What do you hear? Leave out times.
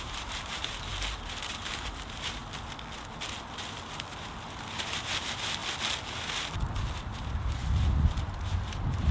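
Dry water reed thatch rustling and crackling as it is spread and pressed by hand onto a roof frame, a dense run of small crackles.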